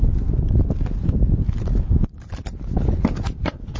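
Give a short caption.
A deck of tarot cards being shuffled and handled: a fast run of light clicking and slapping card sounds over a low rumble.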